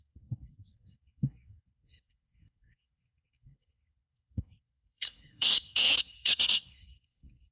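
Black francolin giving one loud, harsh call of about five rasping notes in quick succession, lasting about a second and a half and starting a little past the middle. A few faint low knocks come before it.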